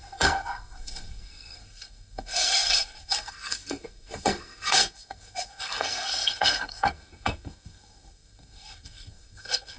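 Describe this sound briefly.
A plastic anime figure and its black plastic display base being handled and pushed together: scattered clicks and knocks of plastic on plastic and on the table top, with a few short rustles.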